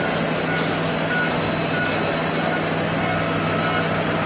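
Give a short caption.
Twin jet engines of an Airbus A330 airliner as it rolls along the runway.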